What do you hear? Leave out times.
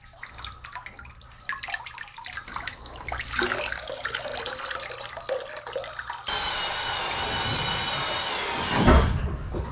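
Metal tools clicking and scraping on the fittings at a basement water meter.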